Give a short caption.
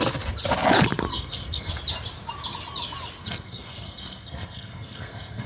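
Chickens clucking now and then over a fast, steady, high-pitched ticking chirr.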